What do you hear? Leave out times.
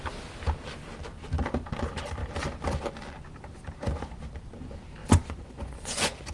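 Hands handling a small cardboard box: fingers rubbing and tapping the cardboard.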